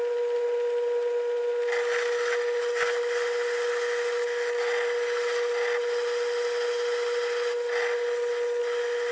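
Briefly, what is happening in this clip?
A 1937 South Bend metal lathe runs with a steady hum while a carbide-tipped cutter turns a 2-inch metal bar.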